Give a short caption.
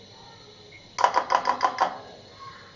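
Wire whisk clinking against a bowl: light scattered taps.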